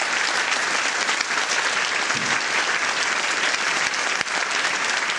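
An audience applauding steadily, a dense clapping that goes on without a break.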